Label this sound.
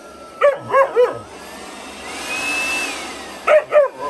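leaf blower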